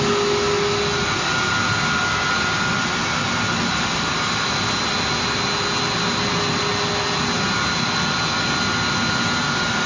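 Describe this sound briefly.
PVC profile extrusion line running: a steady machine hiss and drone with several thin whining tones, some fading in and out.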